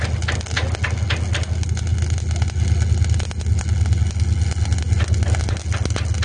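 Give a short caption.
Stick (shielded metal arc) welding in the overhead position: the arc crackles and sputters steadily as the electrode burns along the seam.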